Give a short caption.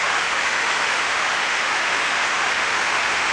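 Large concert audience applauding steadily, a dense, unbroken clapping.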